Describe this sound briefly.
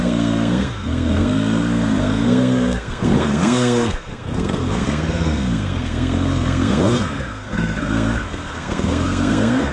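Beta RR enduro motorcycle engine revving up and down over and over as it is ridden, the throttle opened and closed in quick rises and falls.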